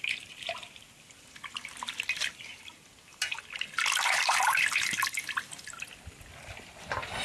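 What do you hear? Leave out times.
Potatoes and brinjals being washed by hand in water.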